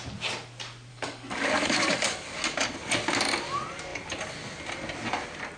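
A video cassette recorder taking in a VHS tape: its loading mechanism whirs and clicks for a couple of seconds, with a short rising squeak near the end.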